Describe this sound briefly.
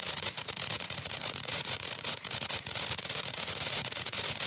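Black Cat Big Cat ground fountain firework spraying sparks with a steady hiss.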